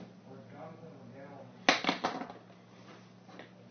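Ballpark background sound: faint distant voices over a steady low hum, with a sharp knock and two lighter clicks about two seconds in.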